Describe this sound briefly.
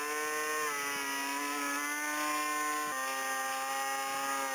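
RC model airplane's motor and propeller in flight, its pitch rising and falling as the throttle changes.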